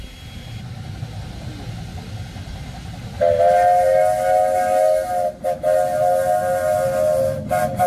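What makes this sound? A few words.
train whistle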